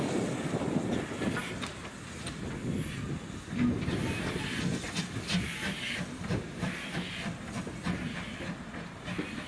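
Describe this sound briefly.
GWR 1500 class 0-6-0 pannier tank steam locomotive No. 1501 moving off and running past, with a rhythmic exhaust chuff, hissing steam and wheels clanking on the rails.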